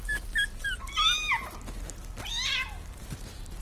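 Newborn kittens and a puppy crying while they suckle: a few short, high squeaks, then two longer squealing cries, the first about a second in and falling in pitch, the second a little past halfway.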